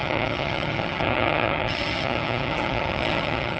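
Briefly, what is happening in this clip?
Shortwave static and hiss from a Tecsun H-501x portable receiver's speaker as it is tuned up the 19 meter band in single sideband mode.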